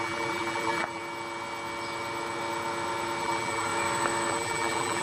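Electric motor run from a repaired Powtran variable frequency drive, its speed being turned up at the low end of the range, from about 7 to about 13 Hz. It gives a steady whine of several fixed tones over a hum that grows slowly louder, with a single click about a second in. The motor is running smoothly on the repaired drive.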